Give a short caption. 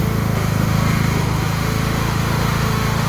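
Lawn tractor engine running steadily as the tractor is driven through brush and mud.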